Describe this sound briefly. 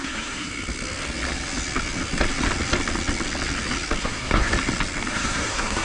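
Commencal full-suspension mountain bike rolling fast down a dirt singletrack.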